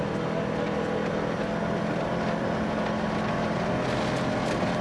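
Volvo 240 rally car's engine running steadily under load, heard from inside the cabin, over the rush of tyres on gravel, with a few stones clicking against the underbody.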